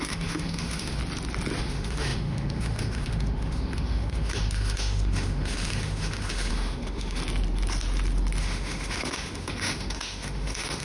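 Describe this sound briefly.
Scissors snipping through a taped plastic mailer and its bubble wrap, with the plastic crinkling, rustling and crackling as it is handled and torn open.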